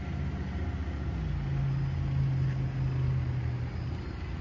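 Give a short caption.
Toyota Prius pulling away while towing a boat on its trailer.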